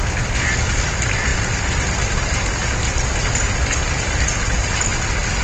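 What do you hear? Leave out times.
Steady, even hiss with a low rumble underneath and faint scattered ticks up high, unchanging throughout.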